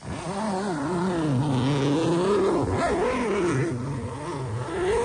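A man's wordless voice: one long drawn-out sound whose pitch wavers up and down, lasting about five seconds.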